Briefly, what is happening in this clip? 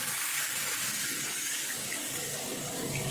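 Tamarind water poured from a steel bowl into a hot pan of oil-fried ginger, green chilli and chilli powder. It sizzles and hisses as it hits the hot oil, the hiss slowly dying down as the liquid fills the pan.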